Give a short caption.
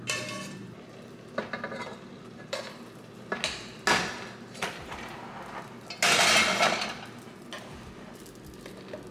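Metal fork scraping and clanking against a nonstick skillet and cooking pot as cooked chicken and sauce are scraped into a pot of pasta: a string of clinks and scrapes.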